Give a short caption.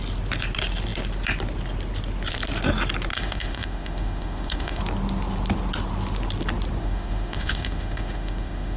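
A snap-off utility knife blade cutting and scraping through a bar of soap coated in small beads, giving irregular crisp crunching and scraping strokes with short pauses between. A few sharp cuts stand out.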